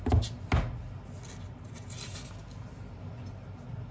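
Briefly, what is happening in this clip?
Kitchen handling sounds while a sandwich is being made.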